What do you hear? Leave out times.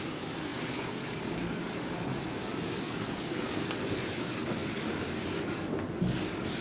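Chalkboard duster wiping chalk off a chalkboard.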